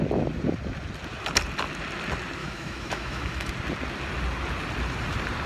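Wind buffeting the microphone, a steady rush with low rumble, and a sharp knock a little under one and a half seconds in.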